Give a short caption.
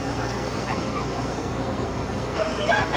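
Ship's engine running with a steady drone.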